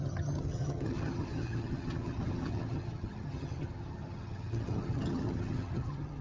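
Off-road 4x4's engine running at low revs as it crawls up a rocky climb, with scattered sharp clicks and crunches of tyres on stone. The engine note eases a little near the end.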